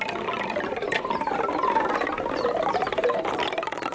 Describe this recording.
a second recording of the same location and sound object. Eine zweite Aufnahme vom selben Ort und Klangobjekt. Un deuxième enregistrement du même objet au même endroit. Und ein dritter Eindruck desselben Objekts. et une troisième impression du même objet, Projekt - Klangraum Our - topographic field recordings, sound art objects and social ambiences